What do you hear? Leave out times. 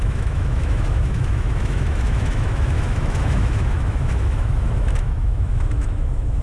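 Rushing airflow buffeting the camera microphone during a wingsuit BASE-jump flight: a loud, steady deep rumble of wind.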